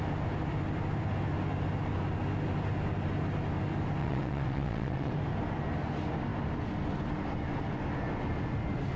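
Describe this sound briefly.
Scania L94UB bus's diesel engine pulling steadily at motorway speed, heard from inside the passenger saloon: a constant low drone with road and tyre noise.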